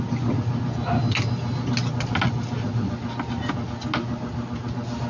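Eggshells and a metal spoon clicking and tapping as balut eggs are handled and one is lifted onto the spoon: a few sharp clicks, the loudest about two and a half and four seconds in, over a low steady hum.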